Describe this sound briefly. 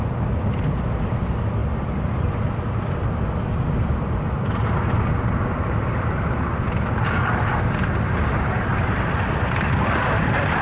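A 3.5-inch-gauge Rob Roy live-steam tank locomotive approaching and running past. A hiss of steam and running noise builds over a steady low rumble and is loudest as it passes close by.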